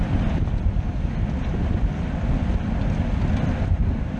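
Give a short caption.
Wind buffeting the microphone of a camera moving at speed: a loud, steady, rumbling rush with no distinct events, heaviest in the low end.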